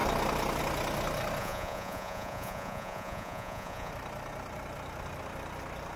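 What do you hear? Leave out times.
Renault T 460 truck's 11-litre six-cylinder diesel idling steadily.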